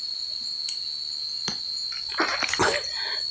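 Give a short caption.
Crickets chirring in a steady, high, even tone.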